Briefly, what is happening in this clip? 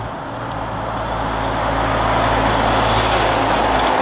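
Heavy trucks driving past on a city street, in three clips cut together. Each time the engine and tyre noise swells as a truck approaches and passes.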